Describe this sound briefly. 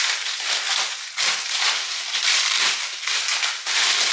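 Plastic bubble wrap crinkling and rustling as it is pulled off a candle jar by hand, a dense run of irregular crackles.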